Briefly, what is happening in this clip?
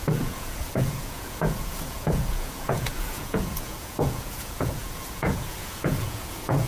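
Footsteps climbing the wooden stairs of a timber observation tower.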